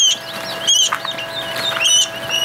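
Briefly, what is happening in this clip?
Several quail chicks peeping, a constant stream of short, high chirps overlapping one another, over a steady low hum.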